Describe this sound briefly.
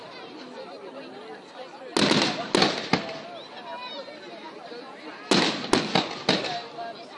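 Fireworks display.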